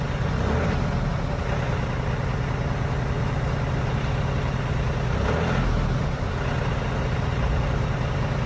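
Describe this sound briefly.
Compact diesel tractor engine running.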